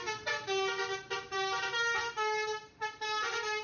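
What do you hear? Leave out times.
Bus telolet horn, a Basuri multi-tone air horn, playing a quick tune of stepped notes one after another.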